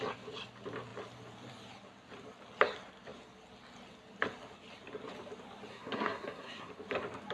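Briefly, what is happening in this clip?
Wooden spatula stirring and scraping diced vegetables and egg around a nonstick frying pan, with irregular knocks of the spatula against the pan.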